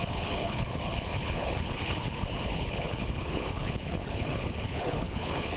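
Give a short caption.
Whine of the Bixler's electric motor and propeller, recorded on board, over wind rushing past the microphone. The whine holds steady.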